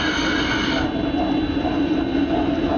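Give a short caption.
Large-scale model Shay steam locomotive running past on its track, a steady mechanical running noise.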